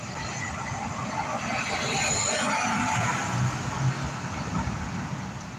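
A car passing by outside, its noise swelling to a peak about halfway through and then fading away.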